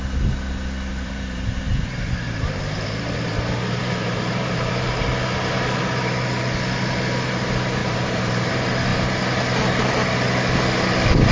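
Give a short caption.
Kubota compact tractor's diesel engine and the air-blast fan of its trailed orchard sprayer running as the rig approaches, growing steadily louder, with a rushing hiss of air and spray on top of the engine hum.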